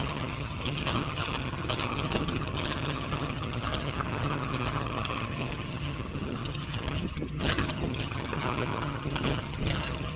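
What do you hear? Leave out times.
Polygon Siskiu D5 mountain bike descending a dirt trail: tyre noise and constant rattling and knocking over bumps, with wind rushing over the action camera's microphone.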